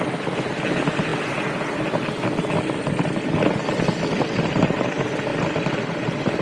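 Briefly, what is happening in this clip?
Wind buffeting the microphone over the running of a small motorbike engine, heard while riding along a road.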